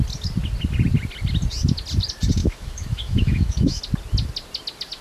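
Small birds chirping and singing, including a quick run of rapid notes near the end, over a low gusty rumble of wind buffeting the microphone that dies away about four seconds in.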